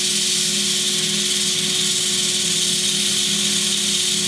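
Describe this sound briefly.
Cordless drill-driver spinning a 120-grit hook-and-loop sanding disc at full speed while a hard-steel (over 60 HRC) knife blade is held against it. The motor whine stays steady, with the continuous hiss of the abrasive grinding the steel over it.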